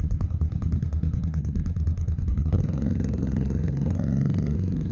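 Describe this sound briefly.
2006 Kawasaki KLV1000's V-twin engine through a Scorpion exhaust with the baffles in, heard right at the silencer while riding. The engine note climbs in several pulls as the bike accelerates, dropping back briefly between them.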